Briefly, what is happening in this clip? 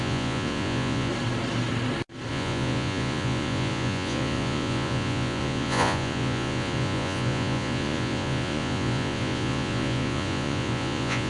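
A steady electric hum and whir, like a kitchen appliance's fan running, with a few light clinks of a metal spoon against the saucepan.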